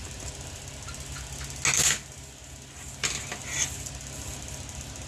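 Handling of a leather baseball glove and its leather lace during relacing: one loud, short scraping sound about one and a half seconds in as the lace is worked through the web, then two fainter ones a little later.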